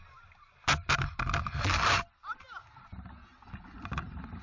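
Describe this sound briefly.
Water splashing and slapping against a small wooden canoe and a waterproof action camera at the waterline while the boat is paddled, in many quick sharp strokes.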